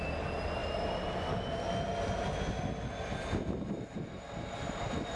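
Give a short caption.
Class 66 diesel locomotive moving slowly, its EMD two-stroke V12 engine running with a steady low rumble and a high turbocharger whine.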